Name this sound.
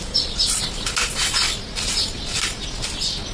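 hum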